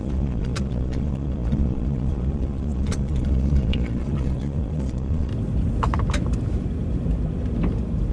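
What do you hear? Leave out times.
Car driving slowly over a dirt road, heard from inside: a steady low rumble of tyres and road, with scattered sharp ticks and clicks throughout.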